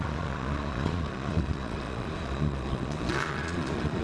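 Small hard urethane wheels rolling over pavement with a steady rumble, and a brief scraping hiss a little over three seconds in.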